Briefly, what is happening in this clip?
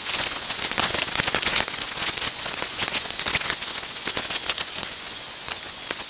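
Steady high hiss with faint scattered clicks.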